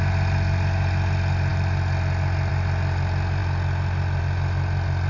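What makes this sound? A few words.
tractor engine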